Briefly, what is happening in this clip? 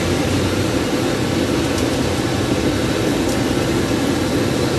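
Deep-frying at a street stall: the steady roar of gas burners under two large woks, with battered chicken sizzling in bubbling oil.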